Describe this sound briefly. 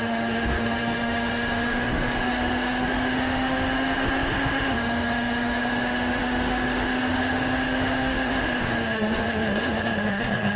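Onboard sound of the Ligier JS53 EVO2 racing prototype's Honda 2.0-litre four-cylinder engine at full throttle. The note climbs steadily and steps down briefly with each upshift, several times.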